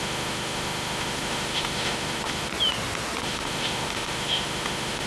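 Steady hiss with scattered faint clicks and two short, high bird-like chirps a little under two seconds apart.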